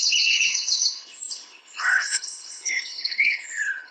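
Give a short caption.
Songbirds singing.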